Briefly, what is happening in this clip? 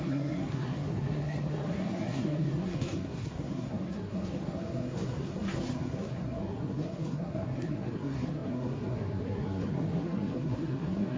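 City bus heard from the passenger cabin, its engine running at a stop.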